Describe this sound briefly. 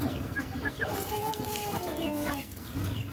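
Roosters clucking and crowing, many calls overlapping.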